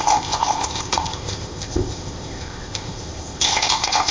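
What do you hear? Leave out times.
A metal fork stirring and sloshing grated pineapple in coconut milk in a large bowl, with small clinks of the fork against the bowl.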